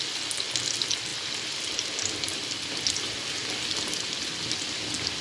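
Rings of yeast dough (pişi) deep-frying in hot oil: a steady sizzle dotted with small pops and crackles.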